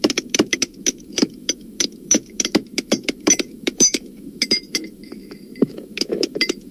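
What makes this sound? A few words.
hammer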